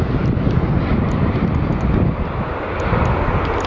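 Jet engines of a landing Boeing 737 airliner, a steady low rumble as it flares over the runway just before touchdown.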